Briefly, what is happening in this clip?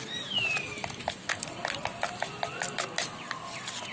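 Metal spoon clinking and scraping against a small plastic bowl while stirring ground spices into a wet paste.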